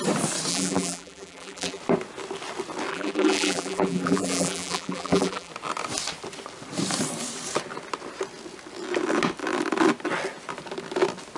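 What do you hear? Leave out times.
Gloved hands pressing a replacement Corvette C5 side-mirror glass onto the mirror motor's pegs: rubbing and rustling of glove on glass and plastic.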